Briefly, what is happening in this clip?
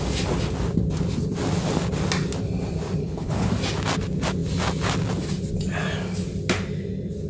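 A toilet supply line's shut-off valve being gripped and turned by hand to close off the water: a run of short scrapes, rubs and clicks over a steady low hum.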